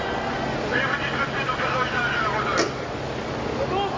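Raised crowd voices and shouts over the steady hum of a heavy police vehicle's engine, with a single sharp crack just before three seconds in.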